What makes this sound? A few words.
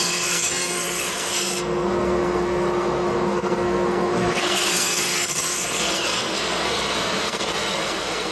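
table saw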